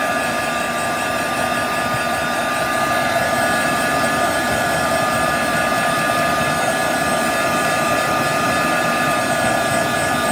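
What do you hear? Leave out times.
Handheld electric hot-air dryer running steadily, a blowing rush with a high motor whine, drying freshly applied chalk paste on a glass board.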